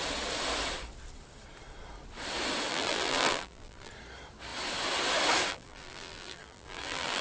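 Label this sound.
breath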